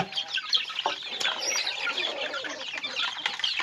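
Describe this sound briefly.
A flock of native chickens of mixed ages clucking and cheeping, many short high calls overlapping without a break.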